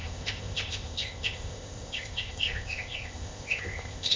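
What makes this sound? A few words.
birds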